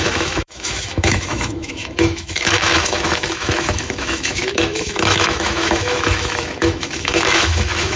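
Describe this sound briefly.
Blocks of reformed (pressed) gym chalk snapped and crushed between the hands: an irregular run of dry crunches, cracks and crumbling as pieces and powder fall into a pile of chalk dust.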